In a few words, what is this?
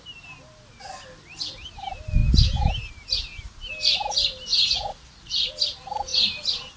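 chicks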